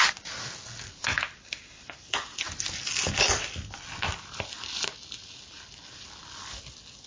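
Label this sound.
tissue rubbing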